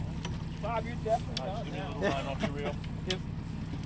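Boat engine running with a steady low hum, under scattered voices on deck and a few sharp clicks.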